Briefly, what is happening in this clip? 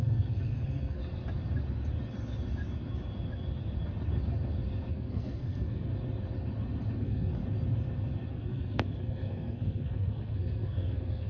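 Trenitalia Intercity Notte sleeper carriage running on the rails.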